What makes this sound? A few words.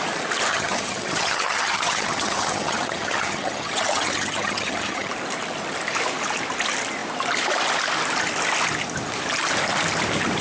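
waves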